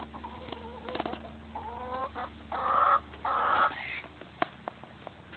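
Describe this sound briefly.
Chickens clucking in short calls.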